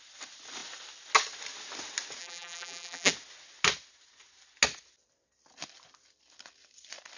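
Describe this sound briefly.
Bamboo being chopped with a blade.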